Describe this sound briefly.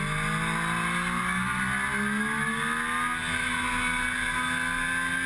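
The inline three-cylinder engine of a 2009 Triumph Daytona 675 running hard at track speed, mixed with the rush of wind.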